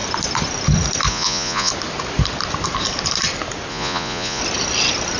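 Sharp, irregular clicks and crackles over about four seconds from a wrapped caramel being unwrapped and eaten, a few with a soft low thump. A faint steady high cricket trill comes in near the end.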